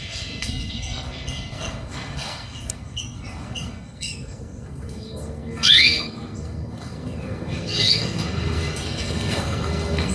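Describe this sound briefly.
Pet canaries calling in a cage: faint short high cheeps.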